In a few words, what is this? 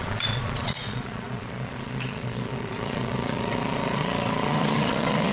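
wrench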